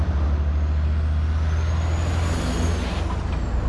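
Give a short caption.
Heavy diesel truck engine running close by with a deep, steady drone as a tractor-trailer moves past.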